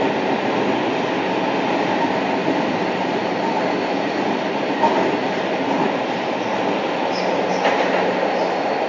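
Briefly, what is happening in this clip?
JR Kyushu 305 series electric train with Toshiba permanent-magnet synchronous traction motors, running between stations, heard from inside the motor car: a steady rumble of wheels on rail and running gear.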